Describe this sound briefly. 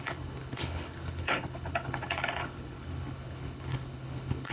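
Handling sounds of a plastic spatula and lipstick tubes against a glass bowl.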